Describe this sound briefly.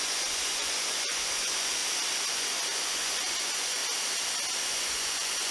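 An 1800-watt electric pressure washer running: the motor and pump whine steadily over the hiss of the water jet striking concrete.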